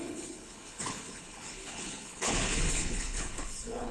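A sudden loud thud about two and a half seconds in, followed by a second or so of rustling noise that fades away.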